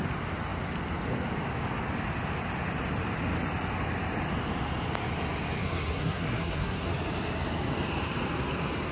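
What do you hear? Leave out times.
Heavy rain pouring steadily onto flood water, with a low steady hum underneath.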